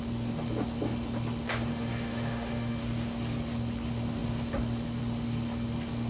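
Steady mechanical hum at one pitch with a regular pulsing drone underneath, and a single sharp click a little under one and a half seconds in.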